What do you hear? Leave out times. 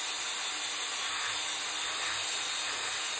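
A power tool spinning an abrasive sanding drum against cast-iron vise casting, cleaning off flashing and grind marks.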